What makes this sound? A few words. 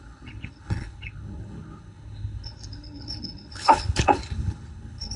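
bird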